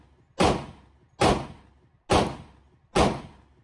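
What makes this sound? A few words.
pistol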